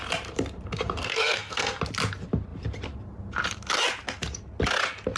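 Packing tape being pulled off a handheld tape dispenser onto a box and torn off on the dispenser's serrated blade: several noisy rips, with a few small knocks of the dispenser against the box in between.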